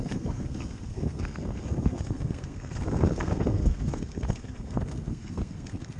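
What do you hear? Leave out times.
Mountain bike rolling down a loose rocky dirt trail: tyres crunching over gravel and stones and the bike rattling, with wind rumbling on the microphone.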